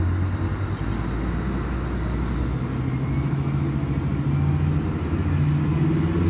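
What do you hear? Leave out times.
Mining shovels at work.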